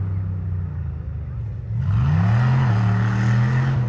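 Off-road rock racing buggy engine revving: steady, then the pitch climbs about two seconds in and holds at higher revs, louder, with added rushing noise.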